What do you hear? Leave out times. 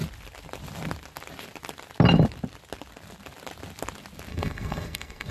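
Plastic tarp rustling and crinkling as it is handled over a doorway.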